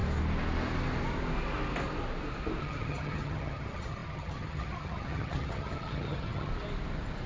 Taipei, Taiwan - in the street
Songshan District, Taipei City, Taiwan, 29 October 2012